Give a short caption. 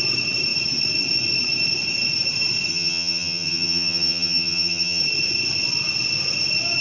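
Continuous high-pitched insect chorus holding one steady pitch, over a low, even rumble.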